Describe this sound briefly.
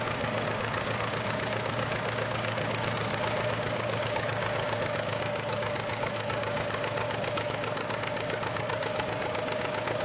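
John Deere Model D's two-cylinder engine chugging steadily as the tractor drags a weight sled on a pulling track.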